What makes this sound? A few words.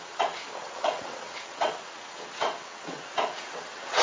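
ticking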